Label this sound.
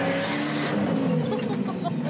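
truck engine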